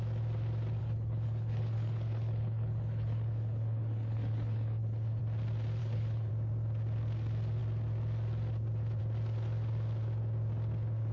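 Aircraft engine running steadily, heard from inside the cabin: a loud, constant low drone with a hiss of air noise above it that swells and fades every couple of seconds.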